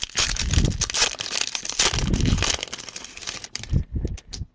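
A plastic trading-card pack wrapper being torn open and crinkled by hand: a dense crackling for nearly four seconds, then a few separate sharp crinkles before it stops.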